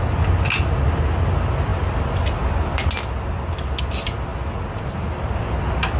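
Small metallic clicks of a hand tool and metal parts being handled on an outboard's lower unit, with one sharp metallic clink that rings briefly about two and a half seconds in, over a steady low rumble.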